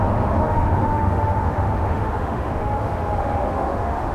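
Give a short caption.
Jet engines of a Boeing 737-500 airliner heard out of sight: a heavy, steady rumble with a thin engine whine that slowly falls in pitch, as of the aircraft moving away.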